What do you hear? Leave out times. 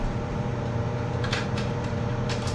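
Scattered light metallic clinks and clatter of canning lids being taken from hot water and set onto filled glass jars.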